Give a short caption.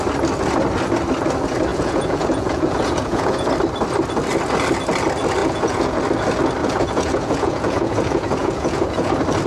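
Steam traction engine running as it drives along, its exposed spur gearing turning, with a quick, even rhythm of strokes that holds steady throughout.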